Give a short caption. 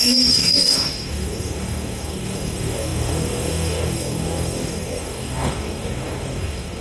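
Passenger coaches of a train rolling slowly past along the platform as it brakes to a stop, with a steady low rumble.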